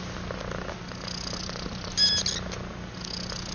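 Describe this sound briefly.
Cat purring steadily.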